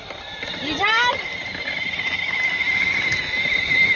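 Battery-powered ride-on toy car setting off, its electric drive motor whining steadily at a high pitch from about one and a half seconds in. Just before, there is a short rising call.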